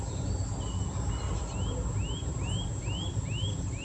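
A bird singing outdoors: a few short flat notes, then a run of six rising whistled notes at about two a second, over a faint steady rumble of open-air ambience.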